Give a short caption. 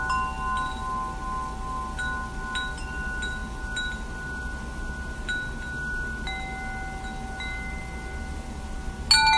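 Chimes ringing: several long, overlapping metallic tones that hang and slowly fade.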